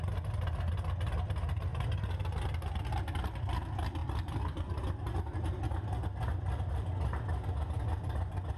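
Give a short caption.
Chevrolet 5.3L LS V8 with a TSP 220R cam running steadily at idle on an engine stand through open long-tube headers with no exhaust attached.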